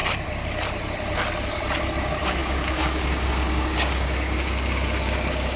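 Diesel engine of a 2002 Iveco ML90E truck idling as a steady low rumble, growing louder about halfway through as the front wheel and cab are neared, with a few footsteps crunching on gravel about a second apart.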